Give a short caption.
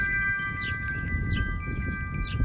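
Chimes ringing: several long, steady high tones with frequent light strikes, over a low rumble.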